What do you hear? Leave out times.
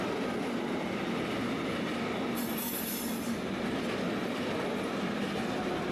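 A container freight train hauled by an electric locomotive rolling past at speed: a steady, loud rumble and clatter of the flat wagons' wheels on the rails.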